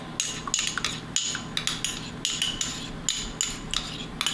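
Two metal spoons clinking and scraping against each other as sticky molasses is scraped off one spoon with the other. Light, sharp clinks, about three a second at uneven spacing.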